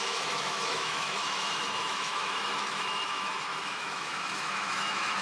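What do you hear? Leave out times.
Roco TT-scale model train of tank wagons rolling past on curved track, a steady rattle of small metal wheels on the rails.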